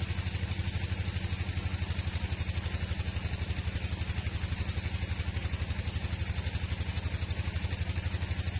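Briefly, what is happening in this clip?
Large band sawmill running steadily while sawing through a big hardwood log: an even, unbroken machine drone.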